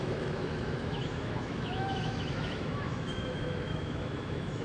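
Outdoor ambience: a steady low rumble, with a few short, high chirps repeating quickly about one to three seconds in.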